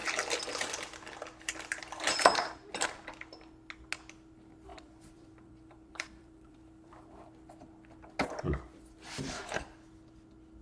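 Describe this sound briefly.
Small clear plastic parts bag crinkling and rustling in the hands.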